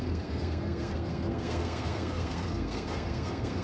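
Freight car rolling along the rails, heard from on board its end platform: a steady low rumble of the wheels with a faint clatter over it.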